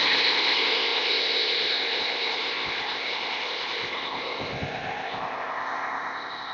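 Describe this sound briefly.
Crawler tractor's engine running steadily under load with track clatter as its front blade pushes through packed snow.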